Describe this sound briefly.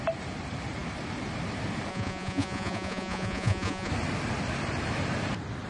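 Mountain river in spate, its silt-laden floodwater rushing past in a steady, loud roar.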